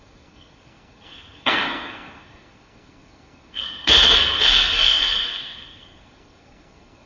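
Two clanging impacts, the second louder, with a couple of quick rebounds and a high metallic ringing that fades over about two seconds.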